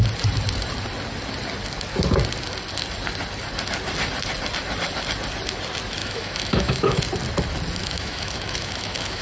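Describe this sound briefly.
Omelet sizzling and crackling faintly in a pan on a gas burner, with a few dull knocks of the pan and its glass lid.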